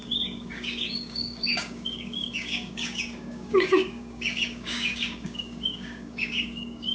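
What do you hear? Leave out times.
Two-week-old turkey poults peeping, a steady run of short high peeps.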